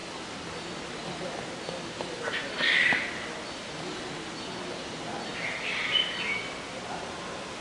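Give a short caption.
Birds giving short, sharp calls now and then, about five in all.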